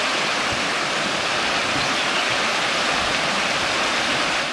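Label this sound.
water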